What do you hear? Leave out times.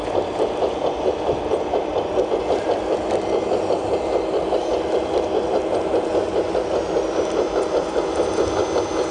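Engine sound from a 1/14-scale RC model vehicle's sound module, an idling diesel-style sound that pulses quickly and evenly.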